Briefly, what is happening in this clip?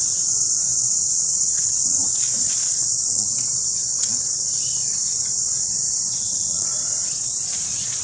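A steady, high-pitched insect chorus that never lets up, over a low rumble.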